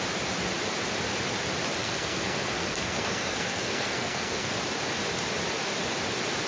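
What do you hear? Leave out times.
Steady rain falling on leafy trees and grass, an even hiss throughout.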